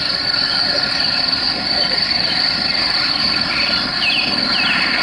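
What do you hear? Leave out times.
A steady, high-pitched chorus of crickets.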